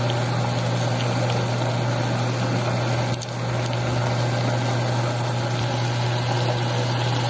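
Kangkong and tofu stir-fry cooking in a metal pot over the heat, a steady sizzling hiss over a steady low hum that dips briefly a little over two and a half seconds in.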